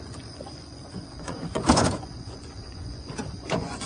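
Knocks and scrapes against a boat's hull and deck, the loudest about two seconds in, with smaller ones at the start and near the end.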